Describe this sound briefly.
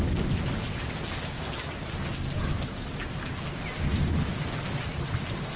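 Heavy rain pouring steadily.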